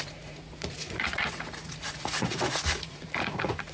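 Paint-covered bubble wrap being handled and dabbed with a foam sponge brush: a few short, soft rustles and dabs about a second apart.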